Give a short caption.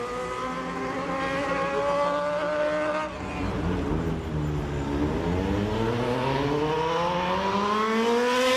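Sport motorcycle engines accelerating hard through the gears: the pitch climbs in repeated sweeps and drops back at each gear change. Several abrupt cuts break up the sound early on.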